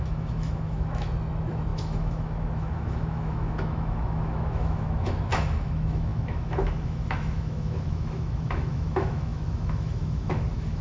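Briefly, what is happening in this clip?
Scattered knocks, clicks and clunks of a cooling fan assembly being worked up and rotated into place under a car, against a steady low hum.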